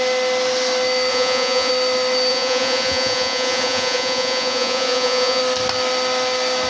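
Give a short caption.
Industrial vacuum cleaner running steadily with a high whine while it sucks up shredded paper through its hose, with a few faint ticks.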